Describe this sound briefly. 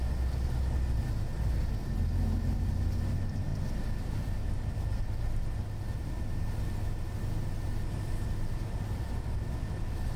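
Cabin noise of a Scania K310 coach on the move: a steady low diesel engine and road rumble, swelling a couple of times, with a thin steady whine above it.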